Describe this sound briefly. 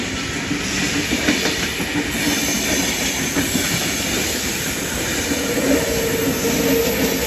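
A train passing close by, its wheels clattering over the rail joints in a fast, pulsing rhythm.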